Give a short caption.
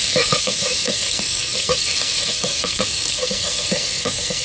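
Hot oil sizzling in an aluminium pot as food fries, with a metal ladle stirring and scraping against the pot in many short strokes.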